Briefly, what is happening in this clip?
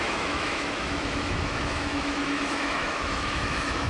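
Steady jet engine noise from a Boeing 767 airliner rolling out along the runway just after landing.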